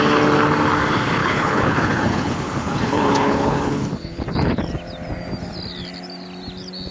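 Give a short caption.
Peugeot 106 XSi's four-cylinder petrol engine revving hard through the gears, its pitch climbing and dropping with each shift.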